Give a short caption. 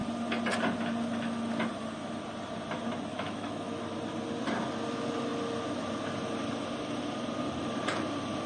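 Diesel engine of an old excavator running steadily at work.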